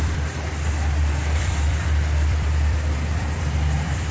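Motorboat engine running steadily under way, a constant low rumble, with water churning along the hull.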